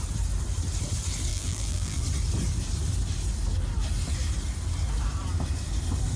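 Steady running noise of a moving passenger train heard from a carriage's open end: a low rumble of wheels on the rails and passing air, with a steady hiss over it.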